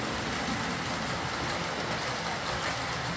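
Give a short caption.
Hornby OO gauge A4 'Mallard' model locomotive and its coaches running over the layout's track: a steady rolling rattle of small wheels on rails, with a faint whine from the locomotive's freshly fitted replacement motor.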